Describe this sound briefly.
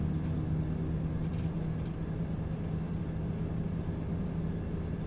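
City bus engine and road noise heard from inside the cabin as the bus drives along.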